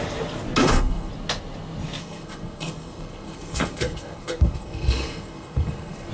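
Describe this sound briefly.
Knocks and clunks of a person coming back into a small room and moving about.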